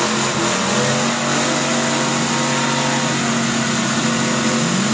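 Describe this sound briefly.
Modified off-road 4x4's engine revving hard and held at high revs under heavy load as it climbs out of a mud pit, its pitch swinging up and down.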